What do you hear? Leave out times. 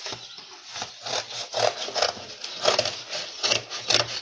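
Cardboard being handled and rustled.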